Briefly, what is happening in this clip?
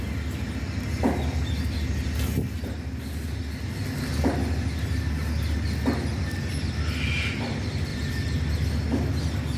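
Alexandrine parakeets giving occasional short chirps and one rising whistle over a steady low rumble.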